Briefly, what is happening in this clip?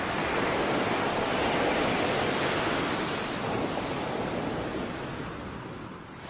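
Ocean surf.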